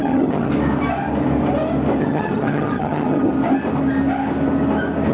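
Running noise inside a KiHa 110 series diesel railcar at speed: the steady drone of its diesel engine over wheels rolling on the rails.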